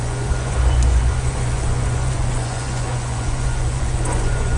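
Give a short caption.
Steady low hum with a faint, high beep that sounds on and off in short pips, and a few light clicks.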